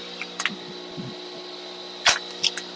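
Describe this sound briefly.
A scattering of short, sharp clicks and taps, about eight in all.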